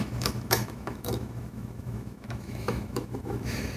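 Light clicks and taps of a hook working rubber bands over the pegs of a small plastic Alpha Loom: several sharp clicks in the first second and a half, then sparser ones, with a short rustle just before the end.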